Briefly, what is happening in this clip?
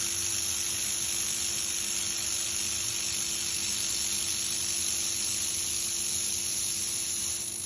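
Handheld fiber laser welding gun running one long weld on stainless steel.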